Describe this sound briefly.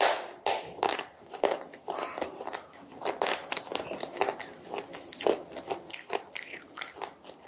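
Close-miked chewing of square slate pieces: many sharp, irregular crunches as the slate is bitten and ground between the teeth.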